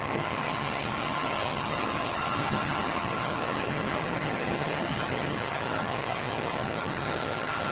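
Concrete batching plant running: steady mechanical rumble of the inclined aggregate belt conveyor carrying gravel, with faint steady whining tones over it.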